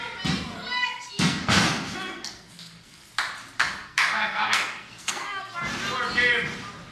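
Thuds on a wrestling ring mat, several sharp hits in the first half, among them the referee's hand slapping the mat for a pin count. Crowd voices shout throughout.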